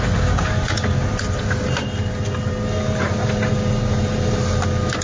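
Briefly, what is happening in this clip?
HP LaserJet M1005 MFP running a copy job, its drive gear train giving a steady mechanical whir with a fixed tone.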